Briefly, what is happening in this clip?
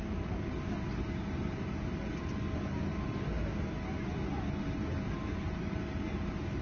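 Steady drone of a parked airliner's engines or auxiliary power unit, with a constant whine that holds the same pitch throughout.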